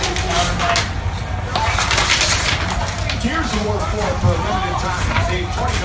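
Paper rustling and crinkling as sheets are pulled out of a gift envelope, in a few short bursts, under faint low voices.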